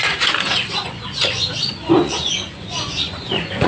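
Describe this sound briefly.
Chickens clucking repeatedly, with several sharp metallic clinks of tools and engine parts being handled.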